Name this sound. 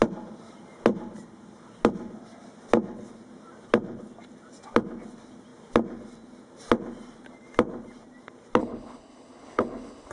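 fencing bar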